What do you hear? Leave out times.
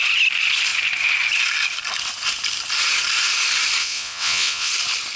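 Alpine skis carving over groomed snow.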